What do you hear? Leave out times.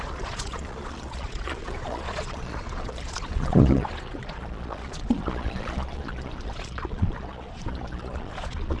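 Kayak paddling: water splashing and dripping off the paddle in many small ticks and trickles.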